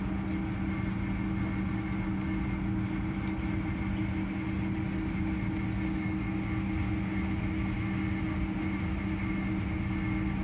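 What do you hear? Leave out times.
Boeing 767-300ER jet engines running at taxi power, heard from inside the passenger cabin.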